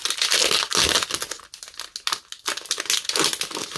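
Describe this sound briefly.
Foil wrapper of a Score football card pack being torn open and crinkled by hand: a run of crackling rips and rustles.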